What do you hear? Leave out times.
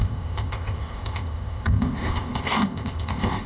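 A few scattered single clicks of a computer keyboard and mouse, over a faint steady low hum.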